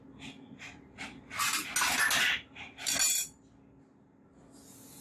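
Metal ladle clinking and scraping against a clay pot while stirring a braise: a few light clicks, then two louder stretches of scraping in the middle, then quiet.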